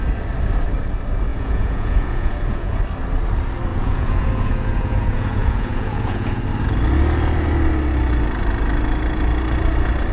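Hero Xpulse 200's single-cylinder engine running under way on a dirt road, mixed with steady wind noise on the microphone. About two-thirds of the way in, the engine note firms up into a steady hum as the bike gathers speed.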